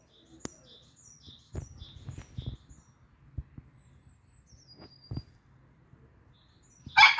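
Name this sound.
rooster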